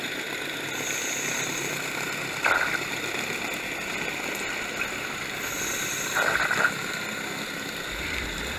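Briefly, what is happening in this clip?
Scuba regulator breathing heard underwater: a steady low hiss.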